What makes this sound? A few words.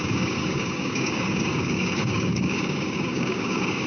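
tractor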